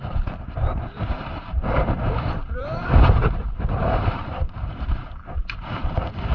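Wind buffeting a head-mounted action camera's microphone over water sloshing around a wading angler, with a louder rumbling burst about two and a half seconds in.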